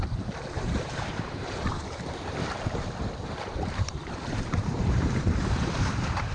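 Wind buffeting the microphone, over choppy sea water splashing and lapping.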